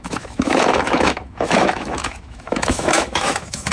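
Hard plastic toy parts being handled and folded together: irregular rustling with sharp clacks and knocks.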